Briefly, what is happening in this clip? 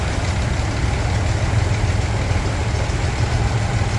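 An engine idling steadily, with fast, even firing pulses.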